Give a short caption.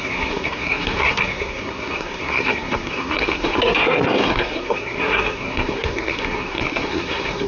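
A steady night chorus of frogs croaking in a swamp, pulsing without a break.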